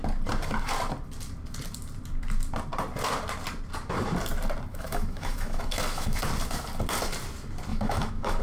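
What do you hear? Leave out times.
Upper Deck hockey card pack wrappers crinkling and tearing as packs are ripped open by hand, with cards and cardboard being handled.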